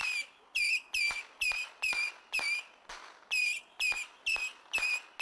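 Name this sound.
fireworks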